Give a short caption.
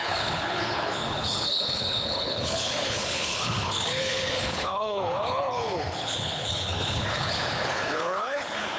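Indoor basketball game: a ball bounced on the hardwood court, short sneaker squeaks during the run of play, and a steady hubbub of indistinct voices, all echoing in the gym.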